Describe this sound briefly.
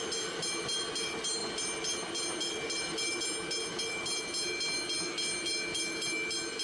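Westinghouse Hybrid level-crossing bells ringing continuously in rapid, even strokes.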